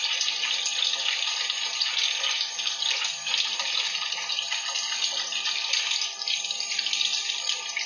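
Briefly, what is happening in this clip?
Kitchen tap running water into a sink during washing-up, a steady hiss.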